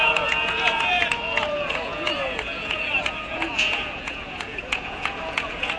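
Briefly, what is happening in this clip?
Open-air tennis court sound from a doubles match: distant voices of players and onlookers calling out, with faint clicks of ball strikes.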